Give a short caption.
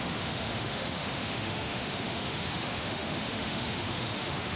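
Fast mountain river and waterfall rushing over rocks: a loud, steady, unbroken rush of water.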